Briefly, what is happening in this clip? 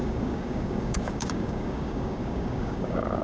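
Computer keyboard keystrokes, typing in short bursts.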